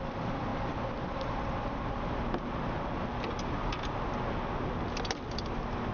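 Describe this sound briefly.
A boat's motor running steadily with a low hum.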